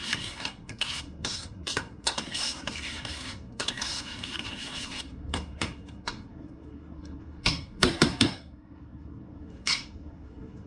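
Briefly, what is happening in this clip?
A metal spoon stirring canned SpaghettiOs with meatballs in a stainless-steel saucepan.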